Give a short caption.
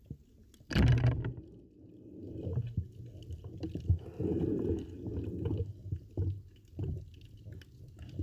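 Muffled underwater noise of a diver swimming.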